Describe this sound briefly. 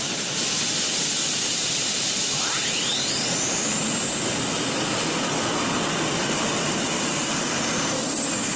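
Turbine engines of a modified pulling tractor running loud and steady.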